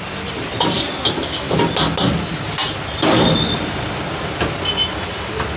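Spatula clanking and scraping against an iron wok as noodles are stir-fried: a run of sharp metallic knocks in the middle, the loudest about three and a half seconds in, over a steady background hum.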